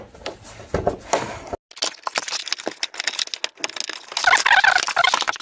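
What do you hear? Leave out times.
The plastic latches of an LG 32LF580U TV's backlight frame clicking and snapping as they are pried loose one after another with a plastic pry tool.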